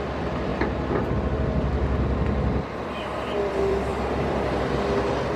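Diesel engine of a Shantui Matador ME210 crawler excavator running under digging load. A couple of faint knocks come about half a second in. The engine eases slightly about two and a half seconds in, then picks up again with a steady whine.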